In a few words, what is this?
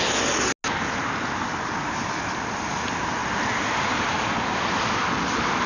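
road traffic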